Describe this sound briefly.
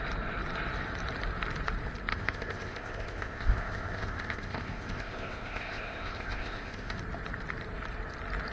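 Skis sliding over packed snow: a steady hiss with many small crackles, with a low, pulsing wind rumble on the microphone.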